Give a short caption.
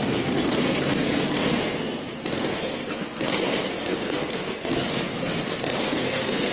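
Fireworks and firecrackers going off: dense, continuous crackling with many overlapping bangs, loud throughout.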